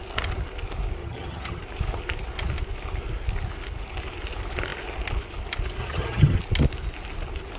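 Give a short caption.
Bicycle tyres rolling over a gravel road: a steady crunch with scattered clicks of loose stones, and wind buffeting the microphone.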